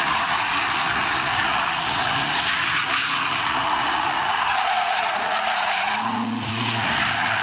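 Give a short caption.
Drift cars sliding around the track: engines revving up and down again and again over a continuous hiss of skidding, squealing tires.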